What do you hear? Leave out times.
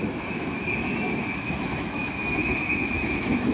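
Heavy downpour of rain, a dense steady hiss with an uneven low rumble under it. A thin, steady high whine runs along with it and sinks slightly in pitch.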